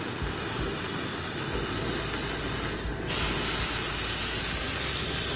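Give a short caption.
Tomahawk steak sizzling on a hot ridged cast-iron grill pan.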